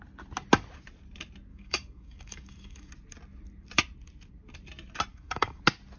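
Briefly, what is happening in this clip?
A small metal souvenir tin being handled and opened by hand, its lid clicking and clacking against the tin, in a string of sharp separate clicks.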